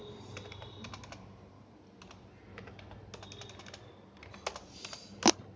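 Computer keyboard being typed on in short scattered runs of key presses, with one sharper, louder key strike near the end.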